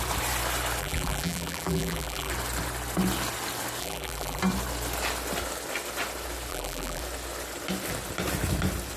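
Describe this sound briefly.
Tomato and onion sauce simmering and sizzling in a frying pan.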